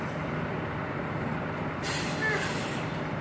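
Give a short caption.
Semi-truck diesel engine running steadily at low revs as the tractor-trailer backs slowly.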